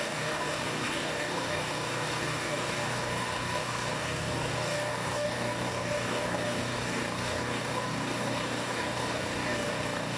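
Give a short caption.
All-terrain vehicle engine running steadily.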